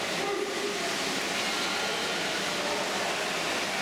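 Swimmers splashing through a breaststroke race, heard as a steady, even wash of noise echoing around an indoor pool hall.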